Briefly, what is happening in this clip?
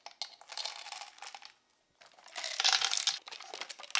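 A corgi crunching dry kibble in several bursts with short pauses between them, along with clicking and rattling from the plastic tubes of the puzzle feeder it is nosing for food.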